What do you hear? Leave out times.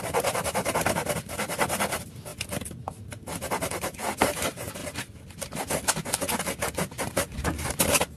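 Handsaw cutting through a weathered wooden pallet board in quick back-and-forth strokes.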